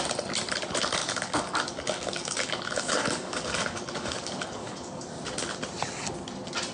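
Foil wrapper of a Yu-Gi-Oh! booster pack being torn open and crinkled, then the cards slid out and handled: a run of small crackles and clicks, busiest in the first three seconds or so and thinning out after.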